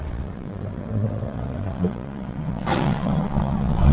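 Street traffic: the low hum of vehicle engines on the road, with a sharp click about three seconds in.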